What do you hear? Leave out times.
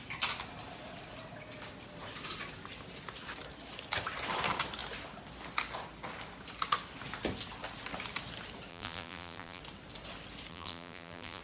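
Young crocodiles crunching snails in their jaws: irregular sharp cracks and clicks of shells breaking as they chew.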